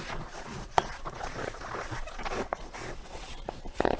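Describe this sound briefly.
Hutchinson Fusion 5 tubeless-ready road tire being worked onto a carbon rim by hand: the rubber bead rubs against the rim, with many short clicks and snaps as it seats, going on easily.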